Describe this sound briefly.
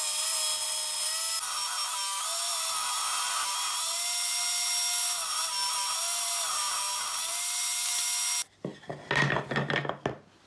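Wood and a bar clamp being handled, with a run of clicks and knocks.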